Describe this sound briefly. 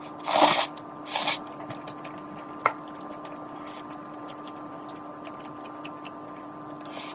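A person eating instant ramen noodles.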